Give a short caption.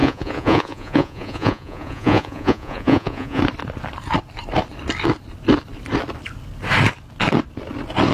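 A person biting and chewing a frozen block of shaved ice coated in matcha powder.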